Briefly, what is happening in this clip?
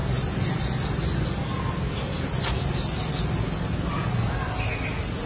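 Outdoor ambience of faint, scattered bird chirps over a steady low rumble, with a few short clicks and smacks from someone eating roast chicken with her fingers.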